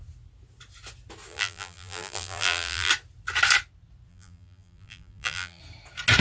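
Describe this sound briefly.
Small parts and wires being handled at a workbench: scattered rustling and scraping.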